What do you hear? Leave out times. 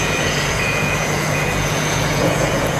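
Heavy construction machinery running in the distance.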